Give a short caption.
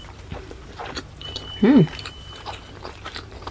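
Close-miked chewing of steamed siomai dumplings: soft, wet mouth clicks and smacks.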